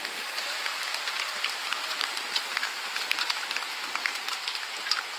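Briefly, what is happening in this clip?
A peloton of racing bicycles passing at speed: tyre hiss with many quick clicks of freewheels and gear changes.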